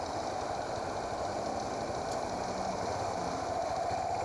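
Motorcycle engine idling steadily while the bike waits at a red light.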